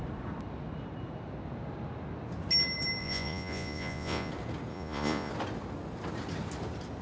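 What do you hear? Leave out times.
The tail of a crash dying away into a low, steady background hush.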